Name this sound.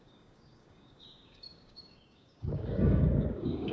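lion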